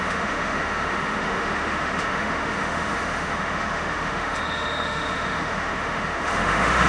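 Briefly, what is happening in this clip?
Diesel engine of a tractor-driven forestry yarder idling.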